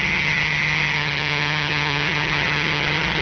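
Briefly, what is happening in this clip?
WLtoys V959 quadcopter's motors and propellers buzzing steadily, picked up close by its onboard camera's microphone with a layer of hiss; the pitch and level waver slightly as the throttle changes.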